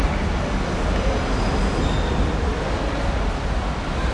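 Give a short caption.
Steady low rumble of a moving train.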